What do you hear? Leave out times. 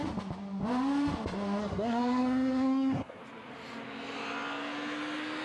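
Rally car engines at full throttle on a tarmac stage.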